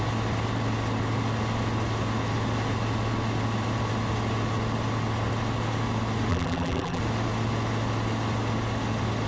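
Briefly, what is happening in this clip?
Zenith STOL CH 701's 100-hp Rotax 912ULS four-cylinder engine and propeller running steadily in flight, a constant low drone with a fainter higher whine riding on it.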